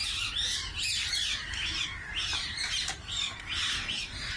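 Birds chirping: a steady run of short, high calls, several a second. A single sharp click about three seconds in.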